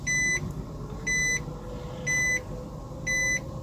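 A car's in-cabin reverse warning beeper sounding at an even pace of about one short, high beep a second, four times, over the low hum of the running car.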